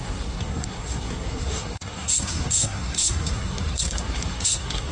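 Ratchet wrench being worked on a fitting, its pawl clicking in short sharp bursts about twice a second from about two seconds in, over a low rumble.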